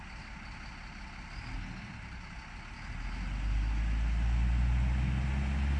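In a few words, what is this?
truck engine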